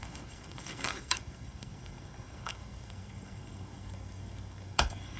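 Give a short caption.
Drinking glass handled while someone drinks from it.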